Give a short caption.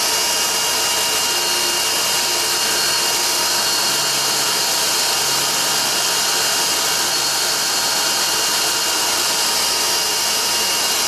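Deckel-clone D-bit grinder running, its diamond wheel grinding the relief on a four-flute carbide end mill, with a dust-extraction vacuum running at the front of the machine. The sound is a steady, even rush with a thin high whine over it.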